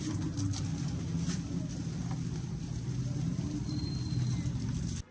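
Water spraying from a garden hose held with a thumb over its end, a steady rush of water that cuts off suddenly near the end as the tap is turned off.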